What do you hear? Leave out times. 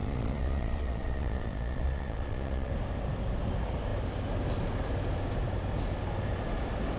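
Honda Africa Twin's parallel-twin engine running at steady speed on a dirt road, with wind and tyre noise.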